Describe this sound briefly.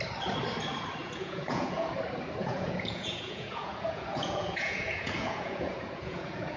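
Badminton rally.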